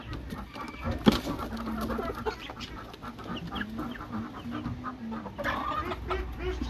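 Chickens clucking as they come out through a coop's opened hatch, with a sharp knock about a second in and a louder, higher call near the end.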